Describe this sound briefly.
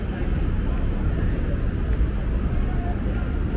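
City street ambience: a steady low rumble with indistinct voices.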